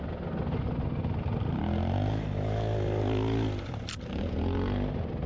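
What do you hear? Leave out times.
Enduro dirt bike engines revving up and down over and over as the throttle is worked on a slow, rough trail, with the helmet-camera rider's own bike the loudest.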